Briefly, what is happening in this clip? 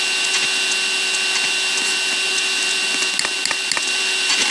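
Typing on a computer keyboard.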